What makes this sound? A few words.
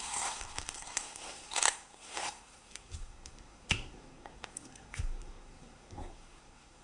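plastic wrap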